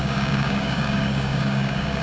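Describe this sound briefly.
Single-engine light aircraft's piston engine and propeller droning steadily in cruise, heard inside the cabin.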